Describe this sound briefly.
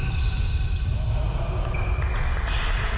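Basketball being played on a hard indoor court: the ball bouncing, sneakers squeaking in short high chirps, and players calling out, all echoing in a large hall over a steady low rumble.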